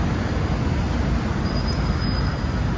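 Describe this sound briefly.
Road traffic on a busy city street.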